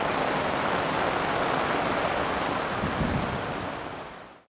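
Heavy rain drumming on tent fabric during a thunderstorm, a steady loud hiss, with a brief low thump about three seconds in; it fades out over the last half second into silence.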